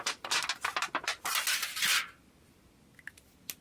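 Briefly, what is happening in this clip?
Scissors cutting thin aluminum sheet from a flattened drink can, with the metal crinkling as it is handled.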